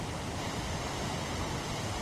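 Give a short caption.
River in flood rushing past: a loud, steady roar of fast, churning floodwater.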